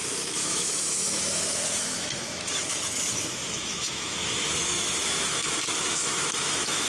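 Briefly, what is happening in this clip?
A motor vehicle engine running steadily close by, with a few sharp metal clinks from tyre levers being worked into a tyre bead on a steel rim.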